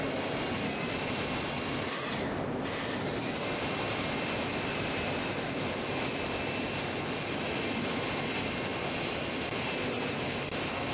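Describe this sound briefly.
High-speed dental handpiece running with a steady high whine and hiss as its bur cuts a typodont central incisor for an all-ceramic crown preparation.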